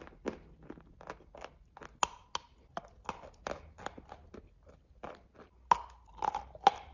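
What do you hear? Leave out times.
Close-up biting and chewing of a chalk block, partly coated with clay paste: many crunches and sharp snaps in quick, irregular succession.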